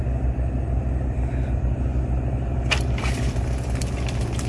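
Steady low rumble, then about three seconds in a short burst of splashing and rustling as a hooked fish is pulled up out of the water hyacinth on a bamboo pole.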